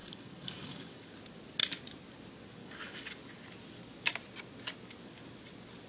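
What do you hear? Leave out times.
Hands handling a Hot Wheels die-cast toy car and its plastic blister package on a wooden table: light plastic rustles and a few sharp clicks and taps.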